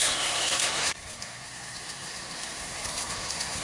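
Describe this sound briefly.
G-scale model train running on garden-railway track, with a rapid clatter of wheels over the rail joints as the wagons pass.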